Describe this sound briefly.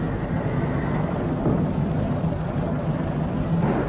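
Car engine running steadily.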